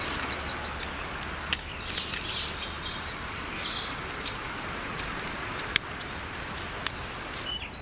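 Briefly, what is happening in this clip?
Outdoor ambience with small birds chirping.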